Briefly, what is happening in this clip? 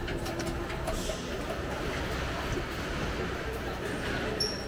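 Paris Métro Line 14 rubber-tyred train pulling out of the station.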